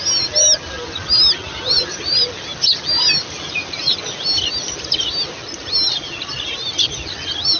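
Common babblers calling: a steady stream of short, high chirps, several a second, over a low background rumble.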